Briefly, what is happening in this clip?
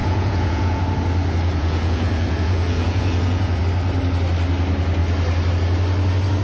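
Diesel locomotives G523 and XR559 hauling a grain train past, their engines giving a deep, steady note under power. The train's grain hopper wagons roll by behind them.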